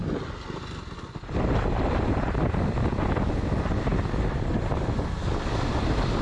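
Motorcycle running at riding speed with heavy wind noise on the microphone. The sound jumps suddenly from a quieter stretch to a loud, steady rush about one and a half seconds in.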